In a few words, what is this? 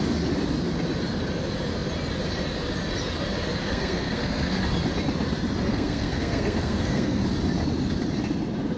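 freight train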